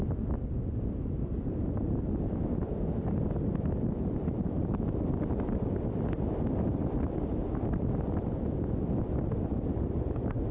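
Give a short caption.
Steady low rumble of wind buffeting the microphone together with the road noise of a moving vehicle.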